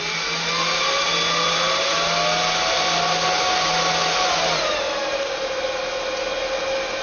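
Cooling fans of the 2 kW bench power supplies running hard under load, with a whine rising in pitch and a low buzz. About five seconds in the buzz stops and the whine drops and settles, which the operator believes is one of the supplies going down at its power limit.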